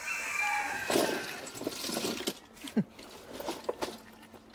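A rooster's crow trailing off at the start, then eating sounds from a snail meal: a loud, rough slurping noise about a second in, followed by a few sharp clicks of snail shells.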